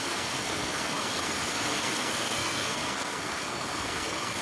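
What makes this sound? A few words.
noise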